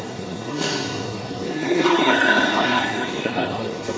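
A sharp smack of a badminton racket hitting the shuttlecock about a second in, then a drawn-out shout from a player lasting about a second, the loudest sound here, over the steady hubbub of the hall.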